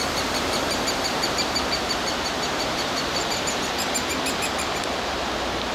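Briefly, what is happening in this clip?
Great spotted woodpecker nestlings begging inside the nest hole.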